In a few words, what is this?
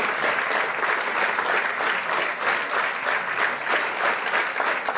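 applause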